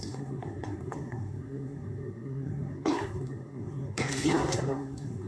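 A spoon stirring and scraping through a crumbly mixture of roasted wheat flour, fried edible gum and sugar. There are a few light clicks, a short scrape about two and a half seconds in and a longer one about a second later, over a steady low hum.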